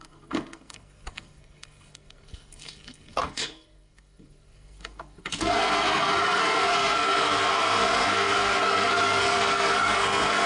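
A few light clinks and knocks, then a little over halfway a stand mixer's motor switches on and runs steadily, its dough hook kneading dough in a steel bowl.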